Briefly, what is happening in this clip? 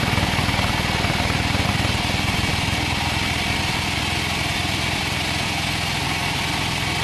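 Large band sawmill running steadily, its blade sawing lengthwise through a teak log.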